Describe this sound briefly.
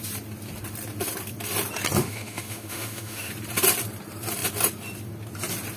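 Gloved hands handling a cardboard-and-plastic blister package, giving scattered rustles and taps over a steady shop background hum.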